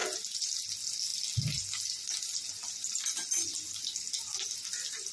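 Chicken nuggets shallow-frying in hot oil in a pan: a steady sizzle with scattered crackles and pops, and a soft low bump about one and a half seconds in.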